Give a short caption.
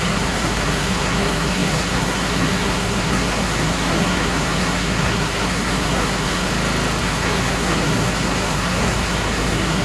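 Tractor engine running at a steady speed, an even drone with no change in pitch or level.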